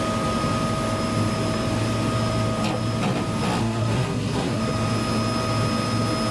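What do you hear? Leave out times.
De Havilland Otter floatplane's engine and propeller heard from inside the cockpit.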